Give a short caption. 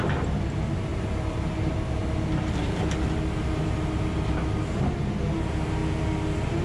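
Excavator engine running steadily with its hydraulics whining as the landscape bucket smashes and crushes an old concrete septic tank: repeated sharp knocks and crunches of breaking concrete.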